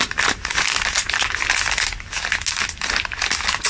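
Wrapping paper around a small gift package crinkling in irregular rustles and crackles as the package is handled and felt.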